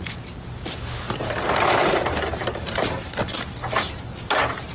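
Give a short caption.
Scattered clicks and knocks of hands and parts moving under a pickup's front end.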